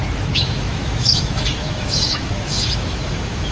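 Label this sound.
house sparrow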